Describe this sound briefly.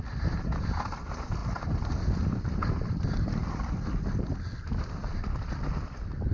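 Mountain bike riding fast down a dry dirt trail: wind rushing over the camera microphone, with tyre noise on the dirt and frequent clicks and rattles from the bike over bumps.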